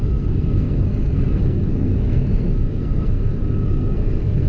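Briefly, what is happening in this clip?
Steady cabin noise of a Boeing 777-200ER heard from a window seat: a loud, even rumble of the engines and airflow with a faint steady whine on top.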